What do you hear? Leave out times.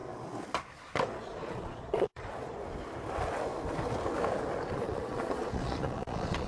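Skateboard wheels rolling on concrete, with the sharp pops and clacks of the board hitting the ground during tricks.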